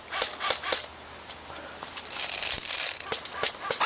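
Airsoft AK rifle firing single shots as sharp pops: three within the first second, then a quicker run of about five near the end, with a brief rustle of brush in between.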